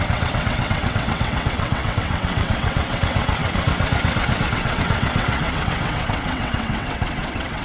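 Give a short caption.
Vintage John Deere two-cylinder tractor engine running steadily at low speed while pulling a loaded wagon.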